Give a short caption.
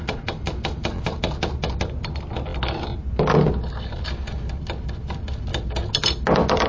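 Steel flange nuts and bolts being loosened with a wrench and taken off by hand.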